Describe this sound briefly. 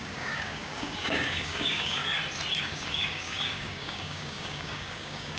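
A slotted metal spatula working and pressing tomato slices down into a thick masala in a metal frying pan.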